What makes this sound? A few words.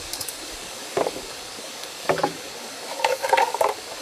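hand saw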